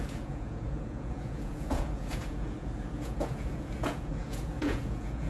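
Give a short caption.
Burpees on an exercise mat over carpet.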